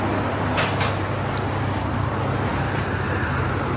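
Steady low hum and rumble of a tram, heard from inside the car, with a brief hiss about a second in.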